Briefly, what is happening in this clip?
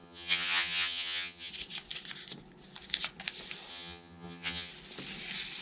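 A 15 cm square of origami paper being folded by hand, its four corners brought to the centre and the creases pressed flat with the fingers: faint, irregular paper rustles and light crackles.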